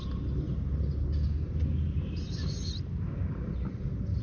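Steady low outdoor rumble, with a short, high, wavering chirp about two and a half seconds in.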